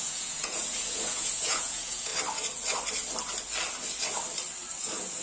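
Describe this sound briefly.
Metal spatula stirring and scraping bottle gourd and chana dal around a metal kadhai, in a run of quick scrapes over a steady sizzle.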